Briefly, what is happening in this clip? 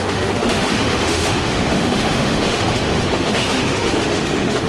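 Double-stack container cars of a long freight train rolling past, with steel wheels on rail making a steady loud din and repeated clicking.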